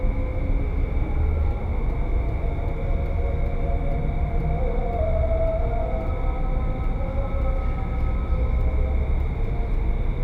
Broads Rd, Lusaka, Zambia - Lusaka evening prayers...
call for evening prayers from Lusaka Mosques....
Lusaka District, Lusaka Province, Zambia, 18 June 2018, 19:20